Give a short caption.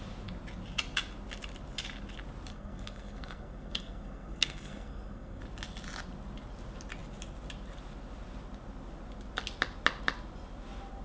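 Fingers tearing the seeds and white pith out of halved green peppers (Japanese piman): a run of small crisp snaps and crunches.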